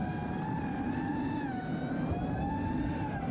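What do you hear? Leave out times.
Nazgul 6S FPV quadcopter's brushless motors and propellers whining as it flies, recorded on board.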